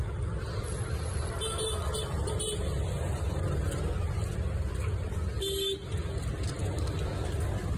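Steady road traffic noise, with a vehicle horn honking a quick run of short toots about two seconds in and one more short honk about six seconds in.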